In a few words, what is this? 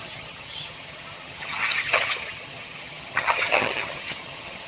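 wading splashes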